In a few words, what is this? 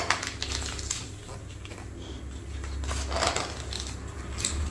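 book pages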